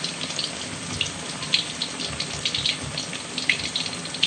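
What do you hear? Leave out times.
A block of tempe deep-frying in a wok of hot oil.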